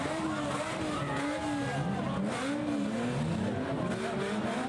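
Several banger-racing cars' engines revving up and down at once, their pitches overlapping, over a steady wash of track noise.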